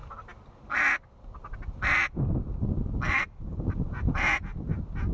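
Five short, single duck quacks, spaced about a second apart, over a steady low rumble.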